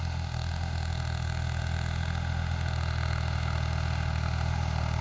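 Small farm tractor's diesel engine running steadily under load as it pulls a furrowing plough through a field. The engine note drops and changes near the end.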